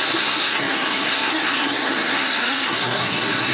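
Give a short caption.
Angle grinder with a sanding disc running steadily against the wooden planking of a boat hull, grinding off the old finish.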